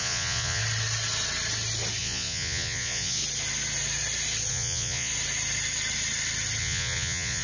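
Steady hiss of a water spray nozzle blasting through the radiator and oil cooler cores of a John Deere 7520 tractor to flush out packed dirt, with a steady low hum underneath.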